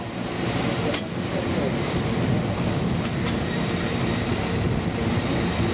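San Francisco cable car running along its track: a steady rumble with a few sharp clicks, one just after the start and another about a second in.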